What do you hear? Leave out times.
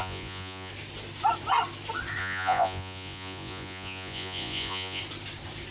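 Young geese honking.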